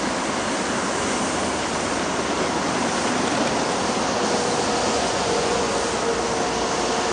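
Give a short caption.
Steady roar of motorway traffic, the tyres and engines of passing cars and lorries.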